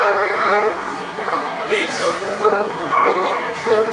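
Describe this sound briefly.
Dogs barking and yelping again and again, over people talking.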